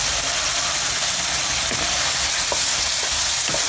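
Chopped small onions and tomatoes sizzling steadily in hot oil in a pan. From about two seconds in, a spoon stirs them, clicking and scraping against the pan several times.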